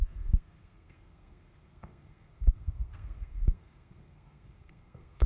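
Muffled low thumps and rumbles hitting the microphone in three short clusters about two and a half seconds apart, each starting with a sharp knock, over a faint steady background.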